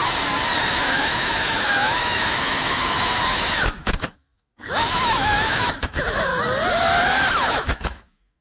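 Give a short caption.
Tiny whoop FPV drone's motors and propellers whining loud and close, the pitch rising and falling as the throttle changes.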